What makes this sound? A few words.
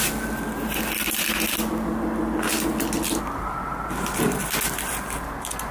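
rustling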